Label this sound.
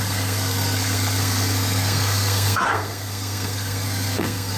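kitchen hum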